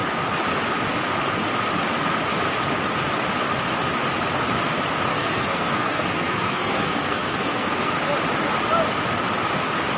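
River rapids rushing steadily over rocks, a constant, even sound of fast-flowing water.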